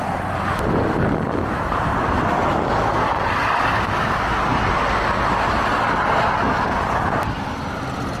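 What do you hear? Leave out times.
Road traffic noise.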